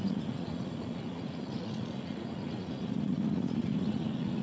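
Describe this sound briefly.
Steady low outdoor rumble.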